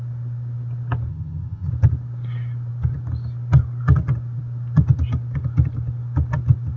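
Typing on a computer keyboard: irregular key clicks, some in quick runs, over a steady low hum.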